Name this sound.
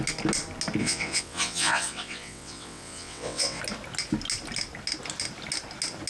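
fork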